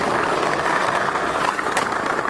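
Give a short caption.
Skateboard wheels rolling over paved paths, a loud, steady, rough rumble.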